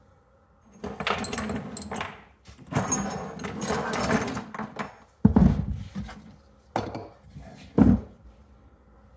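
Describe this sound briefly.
Workbench handling noises: a run of light clicks and rattles.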